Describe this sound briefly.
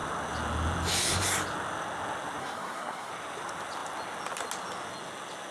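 Outdoor evening ambience: a steady hiss.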